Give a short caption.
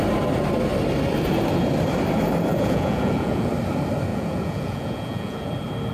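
Articulated electric tram rolling past at close range and pulling away through a track crossover.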